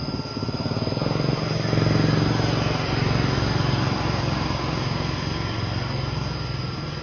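A motor vehicle's engine running nearby, a low steady hum that grows louder about one and a half seconds in and then slowly fades.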